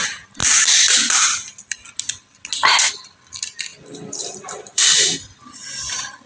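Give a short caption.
Close-miked eating sounds.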